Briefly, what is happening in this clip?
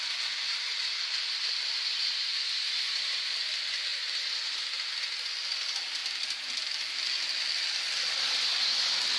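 Model trains running on the layout's track.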